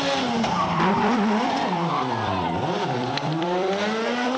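Rally car engine through a hairpin: the revs wobble, drop to a low point about halfway through, then climb steadily as the car accelerates away.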